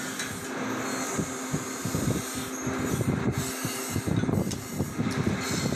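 Electric blower motor of a coal forge running with a steady hum and rush of air. Irregular scraping and rubbing of tongs and a steel hoe blank in the coals.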